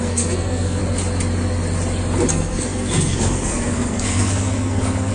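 An engine running steadily with a low, even drone, and a few light metallic clicks and taps over it from work on a hose and pipe fitting.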